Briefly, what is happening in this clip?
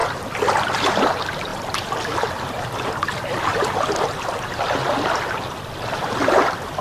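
Small waves lapping and splashing against shoreline rocks.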